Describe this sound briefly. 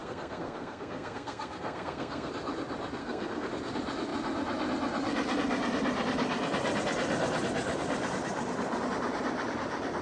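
Steam locomotive 46100 Royal Scot, a three-cylinder 4-6-0, hauling a passenger train past at speed.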